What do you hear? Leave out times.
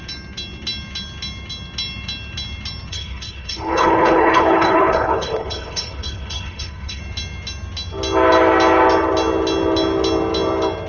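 Grade-crossing warning bell ringing with rapid, even strikes while the low rumble of an approaching Amtrak diesel locomotive grows.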